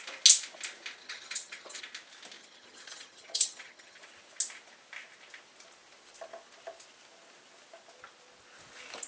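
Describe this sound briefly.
Hands working the car's plastic engine undertray from below.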